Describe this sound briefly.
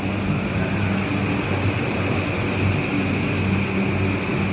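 Tokyu 2020 series electric train running slowly past along the platform: a steady low hum and wheel rumble.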